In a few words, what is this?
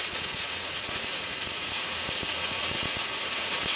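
welder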